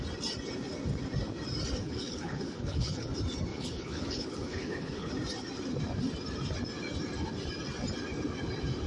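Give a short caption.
Freight train of tank wagons rolling past close by: a steady rumble of steel wheels on the rails, with scattered clicks as the wheels cross the rail joints.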